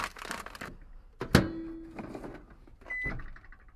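A microwave oven being loaded: a plastic rice pouch rustles as it is set inside, the door shuts with a sharp clack that rings briefly, and the keypad gives one short beep near the end.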